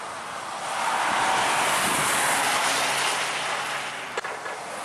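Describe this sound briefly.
Alfa Romeo cars driving past at speed, one after another, each engine and its tyre noise swelling as the car nears.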